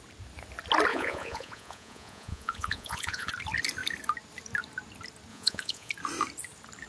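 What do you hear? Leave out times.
Water splashing and dripping in short, irregular spatters.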